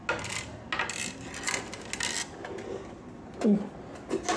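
Handling noise from an MD 500 scale helicopter body being turned over and moved about: a series of light clicks and knocks, then a short falling sound and a few more clicks near the end.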